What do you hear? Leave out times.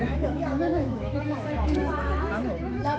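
Voices chattering in a busy indoor public space, over a steady low hum.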